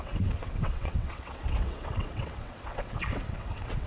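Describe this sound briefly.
A person chewing mouthfuls of crispy pork dinakdakan with rice: steady chewing with sharp crunchy clicks scattered through it.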